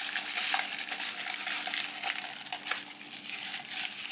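Aluminium foil crinkling as it is rolled by hand around a paper tube: a dense run of small crackles that thins out near the end.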